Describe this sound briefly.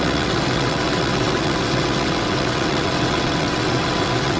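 Toyota forklift engine running steadily.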